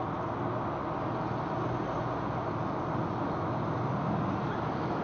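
Air Force Fennec helicopter flying low overhead, its rotor and turbine making a steady noise.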